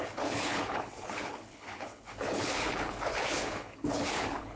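Gloved hands turning over and mixing ground meat with spices in a large plastic tub, blending the sucuk mixture before kneading: a rustling, wet scrubbing of the mince that comes and goes in spells with the strokes of the hands.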